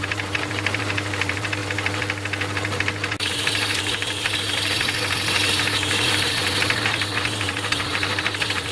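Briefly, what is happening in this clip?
Metal lathe running steadily, its motor and gearing giving an even hum, while a twist drill in the tailstock chuck bores into the spinning workpiece.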